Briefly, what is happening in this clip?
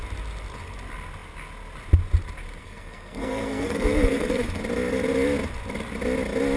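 Dirt bike engine ridden on a wooded trail, its pitch rising and falling over and over as the throttle is opened and closed, easing off a couple of times.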